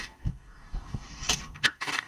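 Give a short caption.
Small shovel scraping and striking dry, stony soil in irregular strokes.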